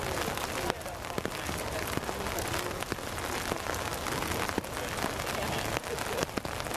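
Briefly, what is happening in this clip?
Steady rain falling, with many small, sharp drop ticks through a constant hiss.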